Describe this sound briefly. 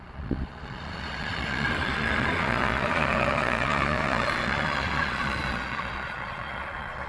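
ER2T electric multiple unit running past on the rails.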